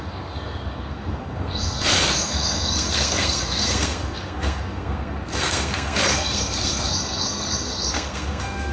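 Thin plastic bag crinkling and rustling as kittens scramble in and around it, with a few sharper crackles. In the background, bouts of rapid high chirping, about four a second, over a steady low hum.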